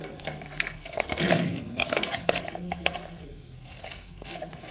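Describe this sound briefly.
Scattered light clicks and rustles of objects being handled, with faint voices murmuring in a small room.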